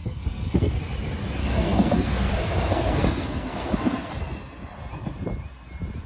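A Class 156 diesel multiple unit passes over a level crossing: a loud rumble of engine and wheels that builds about half a second in, peaks through the middle with a few sharp wheel knocks, then fades. The crossing's repeating two-tone warning alarm sounds at the start and comes back near the end once the train has gone by.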